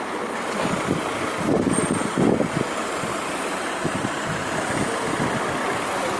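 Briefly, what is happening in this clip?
Stormy outdoor wind noise.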